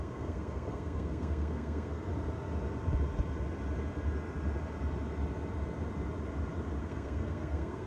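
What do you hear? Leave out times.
Model train rolling along its track, heard through a camera riding on one of its cars: a steady low rumble with a faint whine above it.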